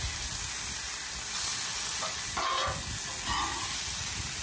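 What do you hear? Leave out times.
Green beans sizzling in oil on a Blackstone flat-top griddle, a steady hiss, with a few sharp clacks and scrapes of metal tongs on the steel cooktop.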